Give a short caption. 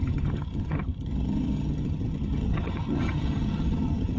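Dirt bike engine revving up and down over and over as the bike picks its way over rock ledges, with scattered knocks and clatter from the bike over the rocks.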